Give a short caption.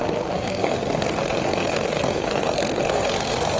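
Small single-cylinder four-stroke minibike engines running steadily at cruising speed.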